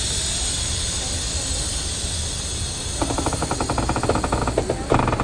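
Rear air suspension of a VAZ 2107 venting air with a steady hiss as the back of the car lowers, the hiss slowly fading. About three seconds in, a rapid light ticking starts, about ten ticks a second, turning louder and more uneven near the end.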